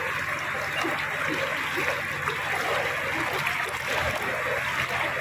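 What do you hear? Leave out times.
River water flowing steadily, a strong current running past.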